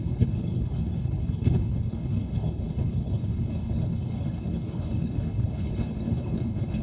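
Propane burner firing into a homemade furnace: a steady low rumble of the flame.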